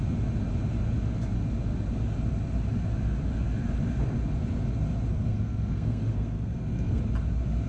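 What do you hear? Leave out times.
Regional passenger train running along the line, heard from the driver's cab.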